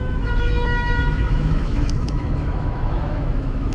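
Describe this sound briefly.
City street traffic: a steady rumble of car engines and tyres.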